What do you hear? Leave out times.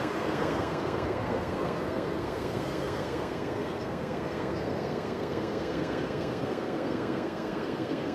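Boeing 747-400F jet engines rumbling during the landing rollout, a steady roar that fades gradually as the aircraft moves away down the runway.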